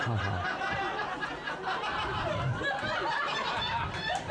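Audience laughing and chuckling, many voices overlapping.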